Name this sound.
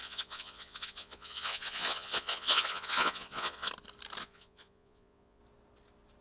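foil wrapper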